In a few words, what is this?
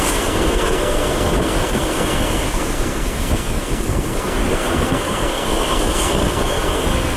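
scooter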